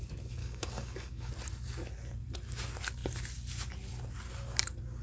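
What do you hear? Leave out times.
A child chewing food close to the microphone.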